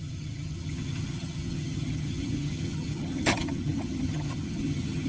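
Steady low engine-like drone, with a single sharp click about three and a half seconds in.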